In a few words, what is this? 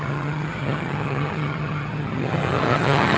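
vehicle engine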